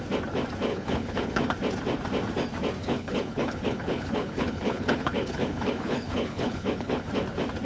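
Steam train running, chuffing in an even rhythm of about four beats a second.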